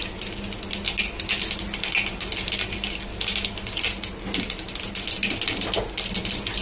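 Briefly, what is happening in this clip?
Hot oil crackling and spitting in an aluminium pot as the seeds in it pop, a tempering on the stove.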